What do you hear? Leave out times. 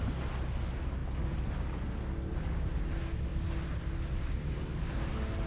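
Strong wind buffeting the microphone over the rush of the sea, on a sailboat under way.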